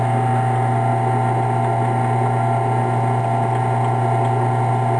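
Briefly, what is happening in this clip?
Drill press motor running with a steady hum while an eighth-inch flat-bottom bit bores a shallow countersink into a thin plywood fingerboard deck.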